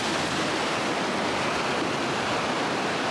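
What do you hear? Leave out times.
Ocean surf breaking and washing up a sandy shore: a loud, steady rush of water.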